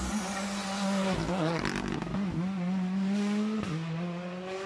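Rally car engine at high revs as the car speeds past on a wet tarmac stage, with tyre hiss on the wet road. The engine note dips and climbs back a few times, and the sound cuts off suddenly near the end.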